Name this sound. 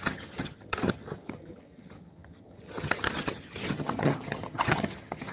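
paper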